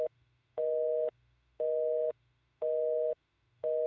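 Telephone busy signal: a steady two-note tone beeping on and off about once a second, five beeps in a row, the North American busy-line pattern.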